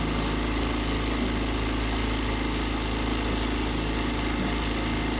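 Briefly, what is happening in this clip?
Motorboat engine running steadily at low speed.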